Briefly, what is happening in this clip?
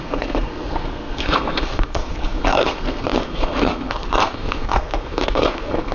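Close-miked biting and chewing: a person crunches through firm chunks pulled off wooden skewers, in an irregular run of crisp crunches throughout.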